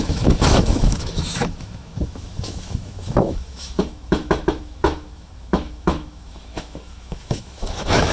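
Footsteps on a brick walkway, a series of irregular short taps, with rustling from the phone being handled.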